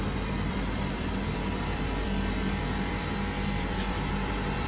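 Steady machine hum with a low drone and an even hiss, the background noise of a working kitchen.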